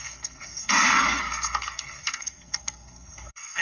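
A loud, noisy blast about a second in, followed by scattered sharp clicks, from a film action scene played on a TV.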